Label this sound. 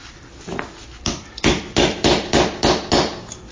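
hammer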